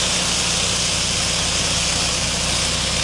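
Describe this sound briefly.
Engine of a walk-behind mini combine harvester running steadily while it cuts and threshes wheat: an even mechanical hum with a steady hiss above it.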